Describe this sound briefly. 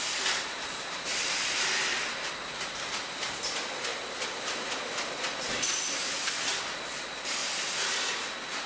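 Robotic cartoning machine running: continuous mechanical clatter and rapid clicking from the conveyors and pick-and-place heads.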